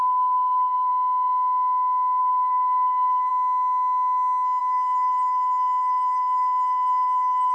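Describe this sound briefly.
A steady 1 kHz sine-wave test tone from a CD-player test disc, played through the Denon DRA-F109DAB hi-fi's speakers.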